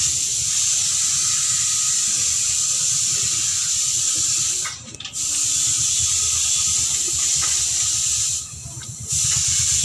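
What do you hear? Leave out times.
Steady hiss with a low hum underneath.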